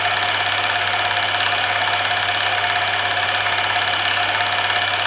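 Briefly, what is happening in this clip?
Steady machine hum, unchanging throughout, made of several fixed tones from low to high over a constant noisy background.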